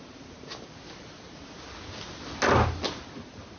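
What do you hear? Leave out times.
Handling and rustling sounds as a person gets onto a bed and pulls at the duvet.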